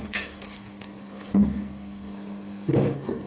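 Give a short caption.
Hands wrapping a steel bolt in a towel and handling it on a tabletop.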